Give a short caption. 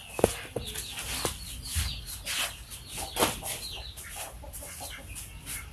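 Chickens clucking.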